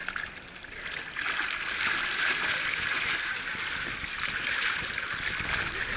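Dogs wading and splashing in shallow lake water: a steady splashing and sloshing that picks up about half a second in.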